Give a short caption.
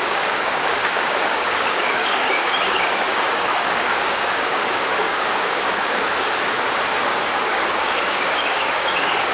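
Shallow creek rushing steadily over rocks in riffles.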